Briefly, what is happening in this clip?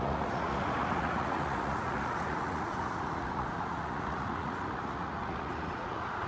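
Road traffic: a steady hiss of passing cars that swells and fades several times.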